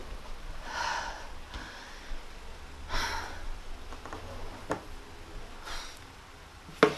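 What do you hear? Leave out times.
A woman breathing hard in distress.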